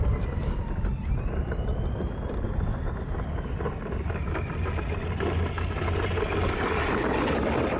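Small RC crawler truck's electric motor and drivetrain whining as it drives, the pitch rising and falling with the throttle. Wind rumbles over the microphone, and the sound grows louder and rougher near the end.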